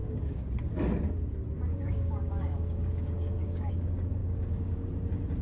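MCI MC5B coach's diesel engine running steadily at highway speed, heard from the driver's seat with road noise. There is a short whoosh about a second in.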